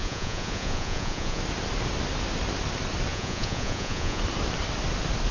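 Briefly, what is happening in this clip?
Steady hiss of a microphone's background noise.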